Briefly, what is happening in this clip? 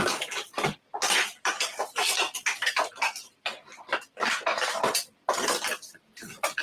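Small hard-plastic doll accessories and their wrapping being handled by hand: irregular crinkling, rustling and light clicking in short bursts, with brief pauses between them.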